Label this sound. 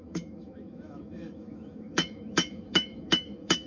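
hammer on anvil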